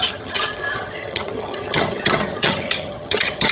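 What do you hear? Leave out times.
Irregular sharp clicks and taps as a jar of Knorr dried chicken bouillon is opened and handled, its lid and container knocking and clicking.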